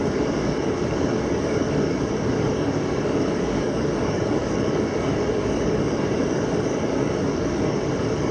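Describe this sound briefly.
Steady noise inside the cockpit of an Antonov An-124 Ruslan on approach: airflow and the drone of its four Progress D-18T turbofans, with faint steady whining tones over the noise and no change in level.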